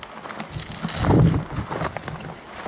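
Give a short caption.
Pine branches and dry twigs rustling and crackling as someone pushes through dense undergrowth.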